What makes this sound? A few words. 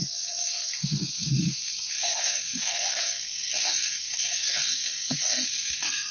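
frying oil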